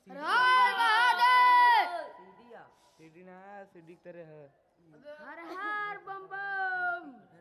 Ghats of Varanasi, Ghasi Tola, Varanasi, Uttar Pradesh, Inde - Benares - Varanasi
Benares
Prière du soir.